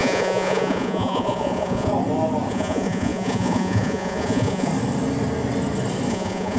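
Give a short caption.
V8 muscle cars with blowers through the hood revving and accelerating away, in several loud surges, heard played back through a room loudspeaker.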